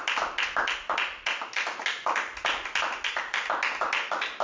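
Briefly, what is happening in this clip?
A few people clapping their hands.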